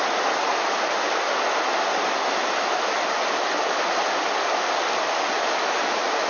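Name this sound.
river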